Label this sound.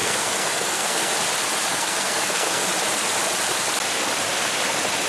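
waterfall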